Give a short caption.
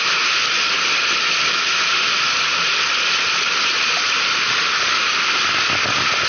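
Longtail boat's engine running steadily at cruising speed, a loud, unchanging drone with a high whine, over rushing water and wind.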